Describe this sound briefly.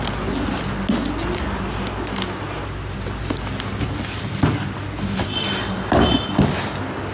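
A cardboard box being handled on a table: picked up, turned over and set down, giving scattered taps and knocks.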